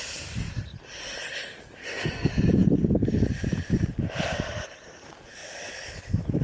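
Wind buffeting a handheld camera's microphone in low, uneven rumbles, strongest in the middle, with a few short hissy breaths or rustles as someone walks through long grass.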